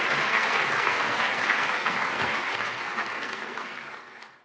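An audience applauding, a dense steady clapping that tails off and then cuts off abruptly near the end.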